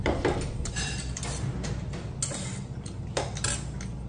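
Metal chopsticks clinking and scraping against a stainless steel bowl while eating, a few sharp taps with two close together near the start, over a steady low room hum.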